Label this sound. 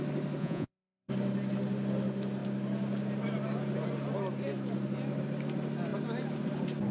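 car engine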